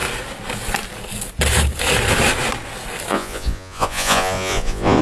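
A metal spoon scraping and digging into a tub of shaved ice, a run of crisp, crunchy scoops with a few sharp clicks. Near the end a mouthful of the ice is bitten and crunched.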